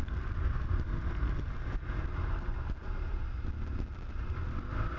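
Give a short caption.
BMW R1200GS Adventure's boxer-twin engine running as the bike rides over a loose gravel track, with occasional knocks.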